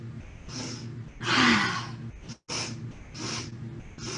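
A woman doing 'breath of joy' yoga breathing: quick sniffing inhales through the nose, a loud open-mouthed exhale about one and a half seconds in with her voice falling in pitch, then three more short sniffs.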